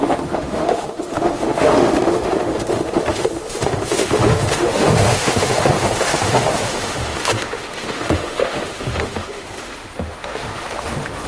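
Water sloshing and splashing as a person wades through shallow marsh water in waders, step after step, with a few sharp knocks about seven and a half seconds in.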